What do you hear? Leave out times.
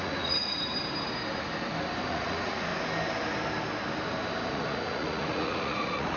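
Dezervator car-elevator machinery running as the turntable and shuttle move the car: steady mechanical noise with faint high whining tones.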